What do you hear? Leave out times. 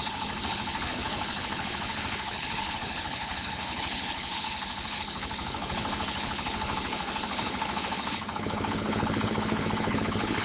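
Homemade circular sawmill ripping mahogany.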